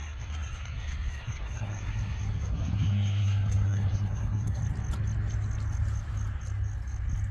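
An insect chirping in a fast, even pulse of high notes, several times a second, over a steady low hum.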